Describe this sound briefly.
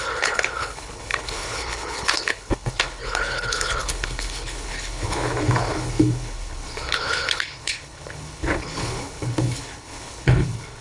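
Scattered clicks, knocks and scrapes of hard plastic tool parts being handled and fitted together as a Milwaukee impact driver's rear housing cap goes back on.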